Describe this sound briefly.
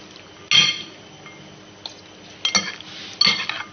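A metal spoon and fork tossing a dressed seafood salad in a bowl.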